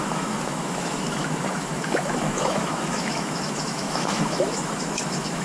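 River water lapping and rippling at the bank, with small scattered splashes. One sharp click a little past four and a half seconds in.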